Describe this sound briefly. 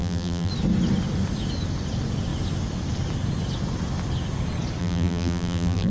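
Outdoor ambience of a wet rice field.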